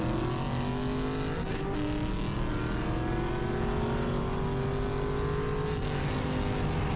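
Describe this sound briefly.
Chevrolet C6 Corvette V8 at full throttle, heard from inside the cabin, pulling hard from a 40 mph roll.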